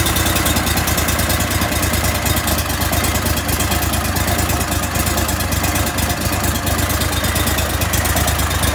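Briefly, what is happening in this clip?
Briggs & Stratton Vanguard EFI 40 hp, 993 cc air-cooled V-twin on a Go-Devil surface-drive mud motor idling steadily at about 1,070 rpm. It is on a test run just after its first oil change, circulating the fresh oil.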